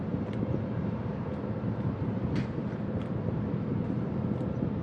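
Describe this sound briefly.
Steady drone of a boat's engine with a low, even hum and a few faint ticks over it.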